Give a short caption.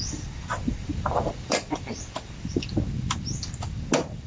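Small birds chirping in short, repeated high calls. Scattered sharp clicks and taps mix in from eating at the table and from a knife being worked into a spiny sea urchin's shell.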